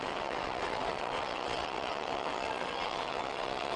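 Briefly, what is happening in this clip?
A New York subway #7 train running on the elevated steel structure: a steady rumble that grows slightly louder, with a few brief faint wheel squeals.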